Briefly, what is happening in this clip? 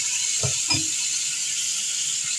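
Grated carrot sizzling in a little hot oil in a frying pan, a steady hiss, with a few sharp clinks of utensils against the pan.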